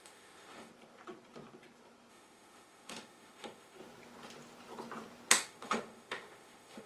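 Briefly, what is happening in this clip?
Plastic air cleaner cover and housing of a Briggs & Stratton 675 EXi lawn mower engine being handled and clipped into place. Scattered clicks, knocks and rubbing.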